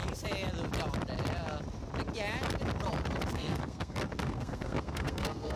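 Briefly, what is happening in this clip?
Steady wind and road noise inside a Mercedes-Benz SLK 350's cabin at expressway speed, a deep rumble with wind buffeting the microphone. Bits of voice-like sound come and go over it.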